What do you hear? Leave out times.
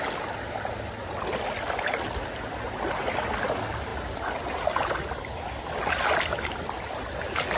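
A shallow creek flowing, with irregular light rustles and clicks close by.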